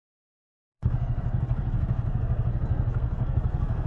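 Honda Rebel 300 motorcycle engine idling steadily at a stop. The sound cuts in abruptly about a second in, after silence.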